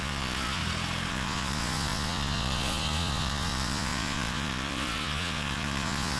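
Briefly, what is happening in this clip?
John Deere garden tractor's engine running steadily as the tractor drives under the willows.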